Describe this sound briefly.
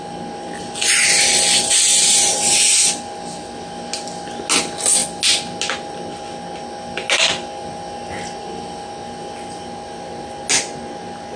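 Plastic bottle of soda being opened.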